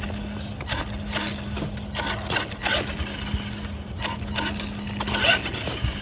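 Electric RC monster truck running along concrete at a steady low speed: a steady motor-and-gear whir with a break about a second in and another about five seconds in, over tyre rumble, with irregular clicks and taps throughout.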